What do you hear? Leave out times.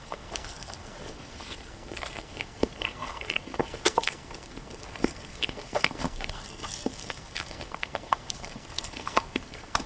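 Close-miked eating of a soft cream dessert: irregular wet chewing and mouth sounds, with a metal spoon clicking and scraping against a clear cup.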